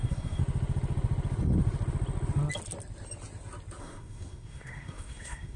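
Motorcycle engine idling with an even beat, briefly louder just before two seconds in, then cut off suddenly a little under three seconds in. After it, a few short bird calls and light clicks.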